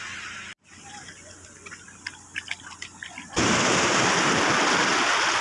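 Shallow seawater sloshing, cutting out abruptly just under half a second in, then small drips and ticks, then a loud rush of splashing water starting about three seconds in.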